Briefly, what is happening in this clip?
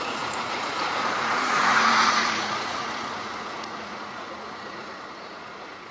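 Passenger train's coaches rolling away on the rails.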